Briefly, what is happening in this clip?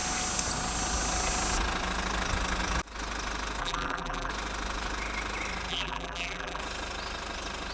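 A motor or engine running steadily.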